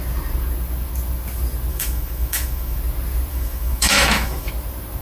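Light clicks and taps of plastic bird-repeller pinwheel parts (holographic blade sheets and a plastic rod) being handled on a tabletop, with one louder knock about four seconds in.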